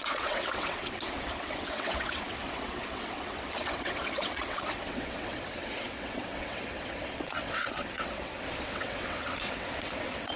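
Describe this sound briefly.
Shallow river running steadily over stones.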